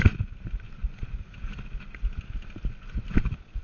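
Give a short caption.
Mountain bike riding down a dirt forest singletrack: a steady low rumble of tyres on dirt, with sharp clunks and rattles from the bike over bumps.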